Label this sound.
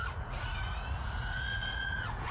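drone motors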